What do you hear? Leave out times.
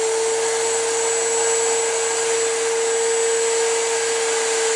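Handheld wood router motor starting up with a rising whine and running at a steady high pitch.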